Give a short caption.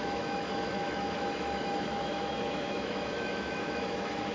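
1986 Kellenberger 600U cylindrical grinder running steadily, its spindles and hydraulics giving an even hum with a steady whine.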